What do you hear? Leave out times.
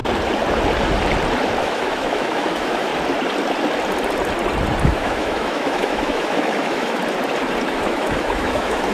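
Shallow alpine river rushing over stones: a steady hiss of running water.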